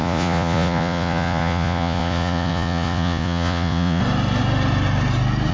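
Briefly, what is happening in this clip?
Countax C500H ride-on lawn tractor engine running steadily as the tractor is driven across the lawn, with two brief dips in level.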